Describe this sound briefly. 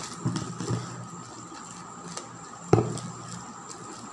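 Scissors snipping into a bubble-wrap package and the plastic crinkling as it is handled: a few sharp crackles.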